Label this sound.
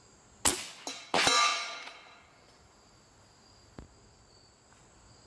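air rifle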